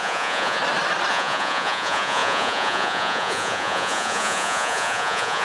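Studio audience laughing, steady and sustained.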